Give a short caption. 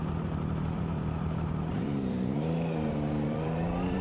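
Triumph Sprint ST 1050's three-cylinder engine idling steadily in gear, heard from a helmet camera.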